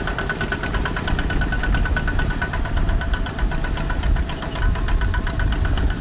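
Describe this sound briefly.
Two-wheel walking tractor's single-cylinder diesel engine chugging steadily as it pulls a loaded trailer through mud.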